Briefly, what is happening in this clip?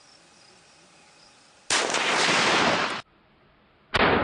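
Three shots from a WWII Arisaka bolt-action rifle.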